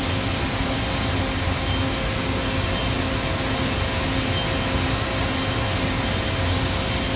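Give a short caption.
Steady hum of a powered-up Giddings & Lewis CNC vertical boring mill.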